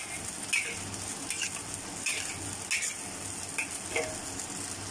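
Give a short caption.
Metal spatula stirring a thick soup in a wok.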